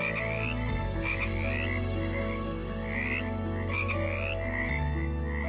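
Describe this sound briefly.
Frog croaking.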